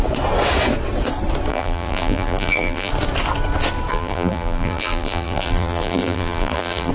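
Close-miked eating sounds: chewing and wet mouth smacks on soft cake topped with crushed chocolate cookies, made up of a string of quick, irregular clicks and smacks.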